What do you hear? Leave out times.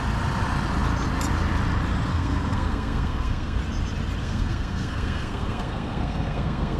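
Heavy cleaver chopping grilled pork on a thick round wooden chopping board.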